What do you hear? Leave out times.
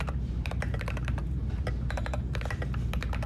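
Continuous typing on a Canoe mechanical keyboard with Holy Panda tactile switches and SA keycaps on its stock plate: a rapid, uneven clatter of keystrokes. A steady low hum runs underneath.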